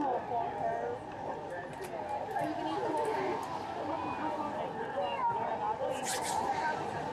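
Overlapping conversation of people talking at nearby tables of an outdoor sidewalk café, with a few light clicks and a short high hiss about two-thirds of the way through.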